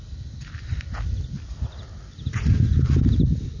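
Footsteps crunching on dry leaves and earth, a few separate steps, over a low rumble on the microphone that swells loudest about three seconds in.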